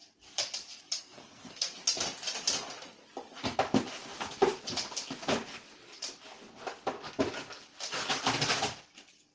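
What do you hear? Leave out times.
Dog tearing at and shoving a cardboard box: irregular bursts of cardboard ripping, rustling and scraping on the floor, with short gaps between.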